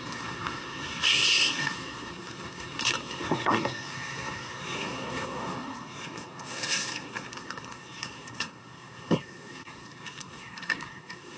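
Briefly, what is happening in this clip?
Jetboil Minimo stove parts being handled and taken apart: scattered clicks and knocks as the burner comes off the gas canister, the plastic canister stand is removed and the metal pot supports are folded, with two short hisses.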